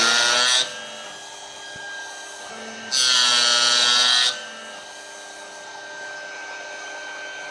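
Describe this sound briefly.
CNC spindle whining steadily while a 0.8 module gear cutter cuts tooth slots in a brass gear blank.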